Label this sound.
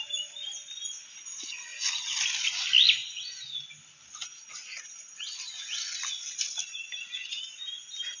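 birds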